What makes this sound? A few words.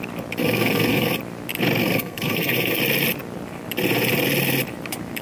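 file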